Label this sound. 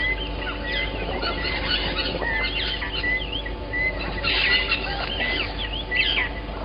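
bird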